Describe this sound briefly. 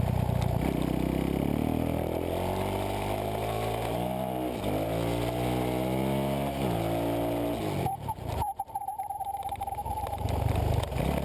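Supermoto motorcycle engine heard close up on the bike at speed, climbing in pitch through the gears and falling back again and again as it accelerates and slows around the track.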